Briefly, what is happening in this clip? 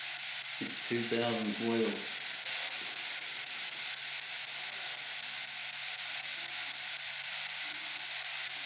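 Steady hiss of a recorder's microphone noise turned up high, with a low hum beneath.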